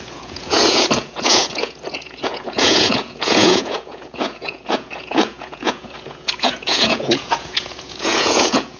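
Ramen noodles being slurped up from a bowl: a string of loud, short slurps, with quieter chewing between them.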